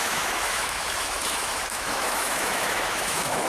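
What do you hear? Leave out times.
Baltic surf breaking on the beach.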